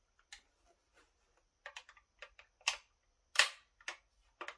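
Irregular sharp clicks and clacks of hard plastic and metal parts from handling a new ECHO CS-4310SX chainsaw, the two loudest knocks about three and three and a half seconds in.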